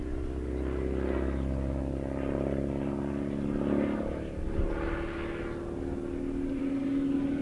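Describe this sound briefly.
VL Viima II biplane's Siemens-Halske radial engine and propeller droning overhead in aerobatic flight.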